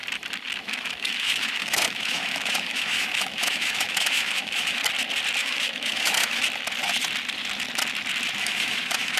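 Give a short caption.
Tyres of a Specialized Epic Pro mountain bike hissing and crackling as they roll fast over a dirt trail, with a dense run of small clicks and rattles from the bumps, picked up through the seat-post-mounted camera.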